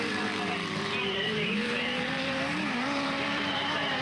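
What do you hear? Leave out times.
Several grasstrack racing sidecar outfits' engines revving hard as they race. The engine pitch rises and falls again and again as they accelerate, shut off for corners and pass by.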